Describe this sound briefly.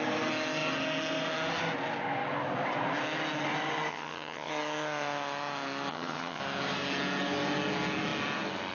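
A field of front-wheel-drive stock cars racing on a short oval track, several engines running hard at once with their pitches rising and falling as the cars pass.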